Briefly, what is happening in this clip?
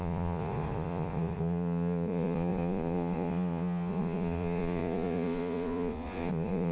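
Toyota MR2 race car's mid-mounted engine heard from inside the cabin, running hard at high revs.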